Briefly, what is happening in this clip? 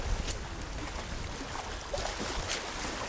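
Seawater washing and lapping at the shore, an even rushing noise with a low rumble underneath.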